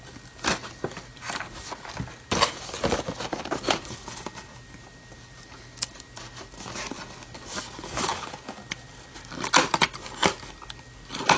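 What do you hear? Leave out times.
A cardboard toy box being opened by hand: a blade slitting the tape seals, with scattered short clicks and scrapes of card and tape.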